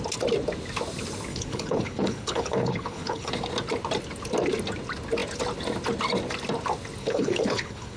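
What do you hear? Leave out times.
Small waves lapping against the hull of a small fishing boat: an irregular run of short wet slaps over a steady hiss.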